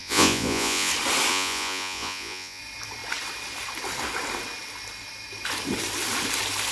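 A person jumping into a swimming pool: a loud splash about a third of a second in, then water churning as it dies away, and a second splash near the end.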